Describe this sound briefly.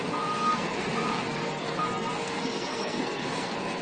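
Fire engine's diesel running as it backs into its bay.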